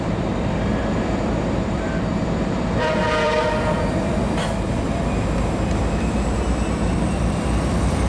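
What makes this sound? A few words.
train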